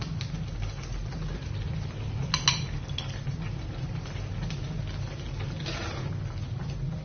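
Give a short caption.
Soup being ladled into a ceramic bowl: a few short, sharp clinks of a metal ladle against the bowl.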